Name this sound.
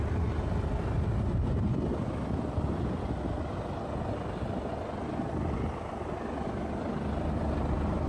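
truck engine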